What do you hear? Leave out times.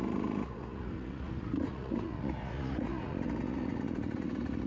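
Yamaha YZ125 single-cylinder two-stroke dirt bike engine, revving hard while riding, its pitch dropping and climbing through the gears.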